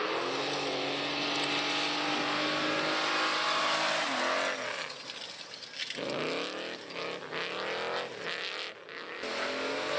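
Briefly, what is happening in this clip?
A customized 1949 Ford's engine revving hard, its pitch climbing and dropping again and again as it accelerates and lets off, with tyre skidding on loose dirt underneath.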